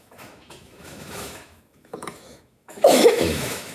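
A child coughing: two quick, loud coughs about three seconds in, after quieter rustling.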